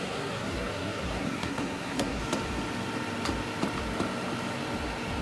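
NAVAC refrigerant recovery machine running in recovery mode, its compressor pulling the R-134a charge out of a small reach-in refrigeration system: a steady mechanical hum with a few faint clicks.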